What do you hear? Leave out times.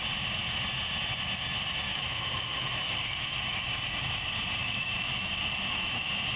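Cessna Citation CJ1's twin turbofan engines running at low taxi power: a loud, steady high-pitched whine over a low rumble.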